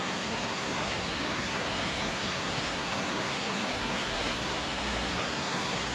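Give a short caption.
Waterfall pouring, a steady rush of falling water.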